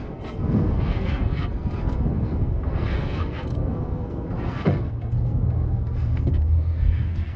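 Wind buffeting the microphone and water rushing and sloshing around a fishing boat, in repeated surges. About four and a half seconds in, a boat engine joins with a low, steady hum for a couple of seconds.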